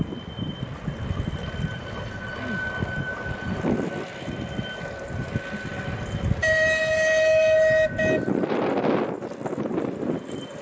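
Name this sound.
train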